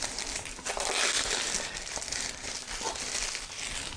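Plastic shrink-wrap being torn and peeled off a card-deck box, crinkling in the hands, loudest about a second in.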